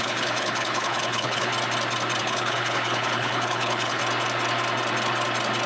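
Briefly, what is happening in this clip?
Metal lathe running with a Honda motorcycle crankcase mounted on its faceplate: a steady machine drone with a low hum and a fast, even ticking.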